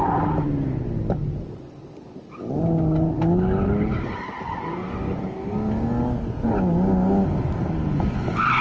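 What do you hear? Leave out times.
BMW E36 engine revving hard, its pitch climbing and dropping again and again as the car is thrown through a tyre-marked course, with tyres squealing as it slides.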